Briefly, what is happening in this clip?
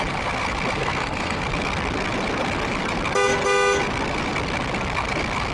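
Electric RC buggy's motor and drivetrain whining at a steady pitch while cruising, with tyre and wind noise on the onboard camera.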